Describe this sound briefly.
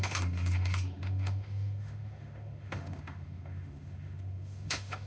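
Irregular sharp clicks and light metallic taps of screws and a hand tool being worked against the sheet-metal housing of an RV power converter during installation, over a low steady hum.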